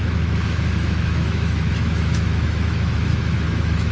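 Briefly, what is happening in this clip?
Steady low engine hum and road noise heard from inside the cabin of a moving vehicle.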